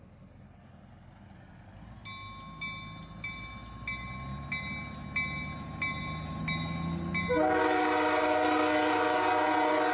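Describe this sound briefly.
Nathan Airchime K5H five-chime locomotive air horn, all its bells sand cast, sounding a chord in separate blasts: a long one, a short one and a longer one.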